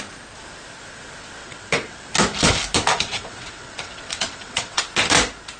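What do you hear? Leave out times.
Hard plastic clicks and knocks from a Makita cordless stick vacuum being handled with its motor off, as the extension pipe is pulled off the cyclone attachment to clear a clog of hair.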